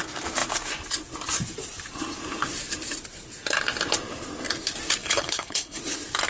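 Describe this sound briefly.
Irregular small clicks, scrapes and taps as a coiled steel return spring is worked by hand into a chainsaw starter's plastic ratchet pulley.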